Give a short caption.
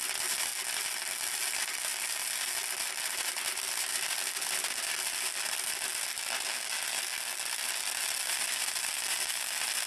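Electric arc welder crackling and sizzling steadily while a bead is run along a crack in a rusty steel siren horn.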